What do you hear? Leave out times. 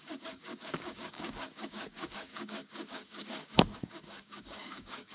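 Hand saw cutting through a log in quick, even strokes.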